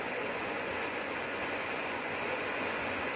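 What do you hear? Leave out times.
Steady rush of wind and road noise from a motorcycle cruising at road speed, picked up by a camera mounted on the bike.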